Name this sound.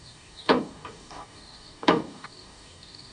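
door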